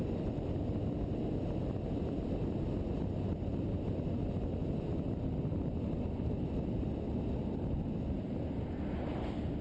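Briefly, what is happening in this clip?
Yamaha Diversion's air-cooled inline-four running at a steady cruise, heard under heavy wind noise on a helmet-mounted camera; the engine note drifts slightly up and down.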